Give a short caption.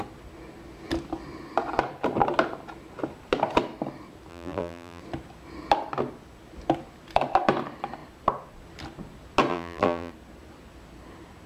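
Zucchini slices being dropped by hand into a crock pot of chicken gravy.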